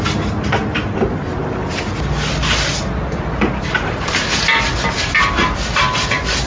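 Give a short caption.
Stiff nylon brushes scrubbing a wet cast-iron Ford 390 FE engine block, in quick scratchy strokes, while it is washed with soap and water.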